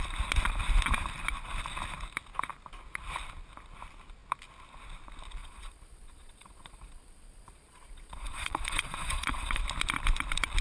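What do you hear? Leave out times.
Rubbing and rapid clicking from a camera harness strapped to a moving dog's back.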